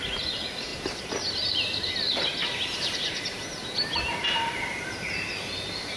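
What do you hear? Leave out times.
Songbirds chirping and singing in the woods, with occasional light clinks of galvanized steel hurdle panels being handled.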